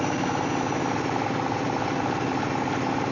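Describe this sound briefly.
Small pellet mill running steadily while pressing rice husk into pellets: a loud, dense machine noise with a steady hum and a faint high whine.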